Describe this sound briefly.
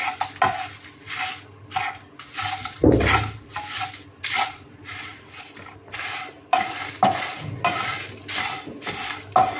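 Wooden spatula stirring whole spices (coriander seeds, sesame seeds, bay leaves, dried red chillies) around a dry frying pan as they roast on a low flame. It makes a run of irregular scraping, rattling strokes.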